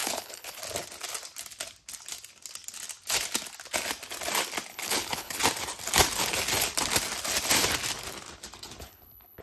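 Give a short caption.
Clear plastic bag crinkling and rustling as it is handled and pulled off a pouch, in irregular bursts with a few brief pauses.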